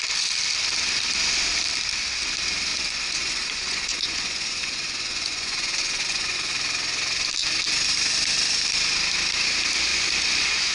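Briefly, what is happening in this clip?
Go-kart engine heard from the kart's onboard camera while lapping a wet track, rising and falling with speed under heavy wind and water-spray noise.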